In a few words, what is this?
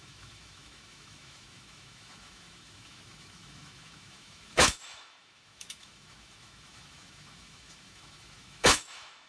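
revolver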